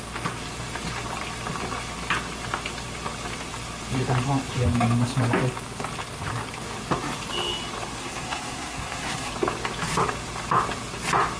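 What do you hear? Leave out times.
Chef's knife chopping onion and garlic on a wooden cutting board.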